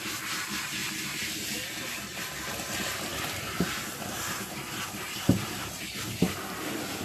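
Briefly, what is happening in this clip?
Warm shampoo water spraying from a dog-grooming bath's handheld nozzle into a dog's wet coat: a steady hiss of spray, with a few light knocks.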